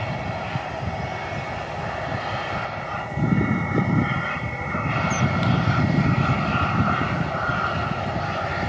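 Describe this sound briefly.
Jet engines of an Airbus A321 airliner running as it rolls along the runway: a steady whine over a broad rumble that swells louder a few times.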